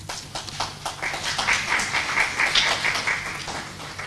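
Scattered audience applause: many light, irregular hand claps that thin out toward the end.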